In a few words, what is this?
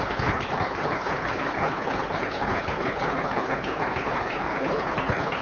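applause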